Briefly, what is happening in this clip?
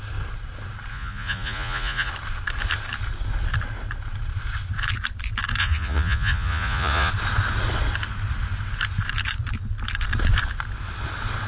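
Wind buffeting an action camera's microphone, with a snowboard's base and edges scraping and chattering over hard-packed snow during a run.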